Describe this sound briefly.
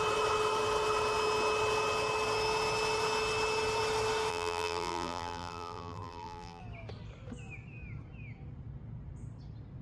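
Small 12-volt electric air pump inflating an air pillow.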